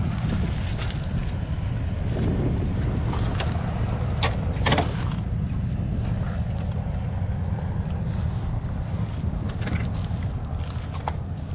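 An engine running at a steady idle, a low even rumble, with wind on the microphone and a few sharp clicks, the loudest about four and a half seconds in.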